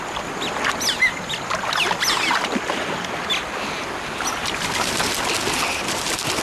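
A family group of smooth-coated otters splashing and wading through river shallows, with short, high, gliding chirps from the otters several times.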